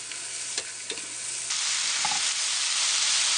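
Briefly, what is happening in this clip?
Sliced onions sizzling in hot cooking oil in a nonstick frying pan, with a wooden spoon knocking and scraping against the pan as they are stirred.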